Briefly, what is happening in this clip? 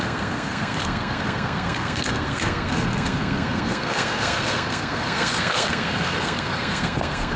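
Folding camp cot being unfolded and set up: its metal frame clicks, clacks and rattles in a string of sharp, separate knocks as the legs are opened and locked. Under it runs a steady rushing background noise.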